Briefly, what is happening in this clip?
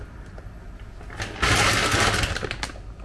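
Frozen food packaging being handled and set down on a wooden tabletop: cardboard boxes knocking on the wood.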